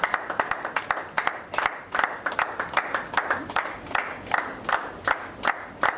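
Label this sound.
clapping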